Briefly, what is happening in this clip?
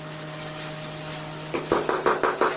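Small metal parts clinking and rattling against a rusty iron hub as they are handled by hand.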